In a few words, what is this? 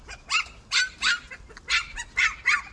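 puppy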